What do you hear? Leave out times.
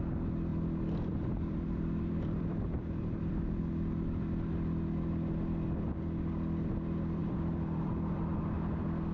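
1976 Yamaha RD400's two-stroke parallel-twin engine running at a steady cruise, heard from the rider's seat, its pitch holding even throughout.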